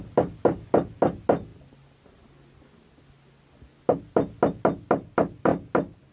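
Small hammer tapping a punch against a roller-chain link to drive out a stubborn link pin. Two runs of quick sharp strikes, about four a second, with a pause of about two seconds between them.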